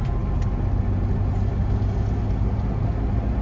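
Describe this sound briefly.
Moving car's engine and road noise: a steady low rumble with a faint engine hum that rises and falls a little. A few light clicks sound along the way.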